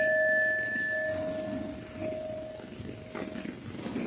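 A small altar bell (sanctus bell) rung once at the elevation of the cup, ringing out and slowly fading. Its higher tone dies away within about two seconds, while the lower one lingers for more than three.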